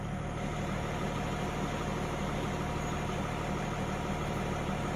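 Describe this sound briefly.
Fire truck's diesel engine idling, a steady hum.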